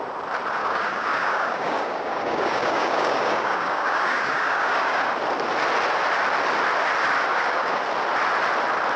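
Skis sliding and scraping over groomed, packed snow: a continuous hiss that swells and eases every second or two, with some wind on the microphone.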